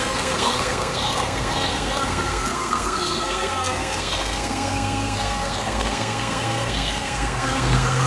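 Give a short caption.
Many honeybees buzzing at close range: a continuous hum of several overlapping pitches that waver as individual bees move and fly.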